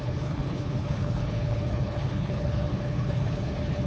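Steady low rumble of distant rail and road traffic, including an approaching diesel-led passenger train, with a faint steady whine over it.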